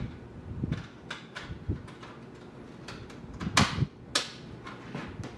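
Metal clicks and knocks as an optical drive is pushed and jiggled into a drive bay of a steel desktop computer case, with two sharper, louder knocks about three and a half seconds in.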